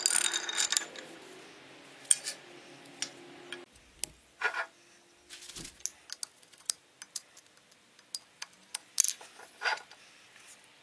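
Metal clinking and knocking as the parts of a rusty Wilton Cadet vise are handled: a quick rattle of clinks at the start, then scattered sharp taps and a few louder knocks as the cast-iron jaw is moved about on a steel workbench.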